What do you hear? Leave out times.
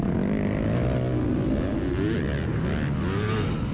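Dirt bike engine revving hard and easing off again and again through the gears at race pace, heard on board the bike, with rough noise from the ride over it.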